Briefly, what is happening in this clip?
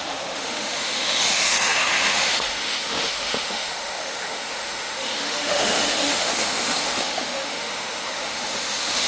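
Hornby model trains, a Class 43 HST and a Class 390 Pendolino, running round a layout.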